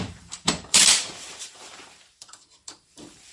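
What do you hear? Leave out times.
Tools and parts being picked up and handled.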